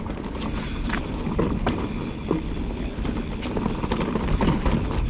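Mountain bike riding down a rough dirt trail: a steady rumble of tyres and wind on the chest-mounted microphone, with scattered knocks and rattles from the bike going over bumps.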